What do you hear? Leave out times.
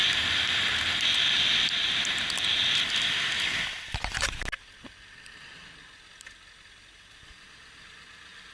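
A vehicle driving a snowy road, heard from inside.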